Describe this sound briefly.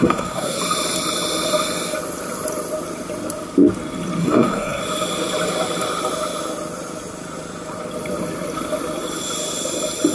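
Scuba diver breathing through a regulator underwater.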